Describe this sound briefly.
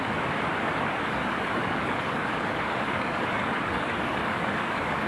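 Water pouring over a wide, low river waterfall: a steady, even rush of falling water with no change in level.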